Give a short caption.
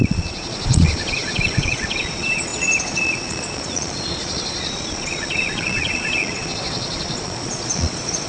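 Outdoor ambience.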